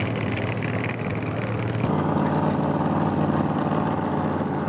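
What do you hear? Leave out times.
Vehicle engines idling steadily, with voices in the background.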